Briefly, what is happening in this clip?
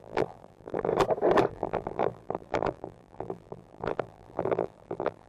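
A loose GoPro rattling and knocking in its insecurely fastened base plate, shaken by the wearer's movement: irregular sharp clicks and knocks, often several in quick succession.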